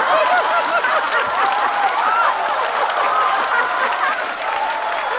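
Studio audience laughing and applauding after a punchline, with many voices laughing over a dense patter of clapping.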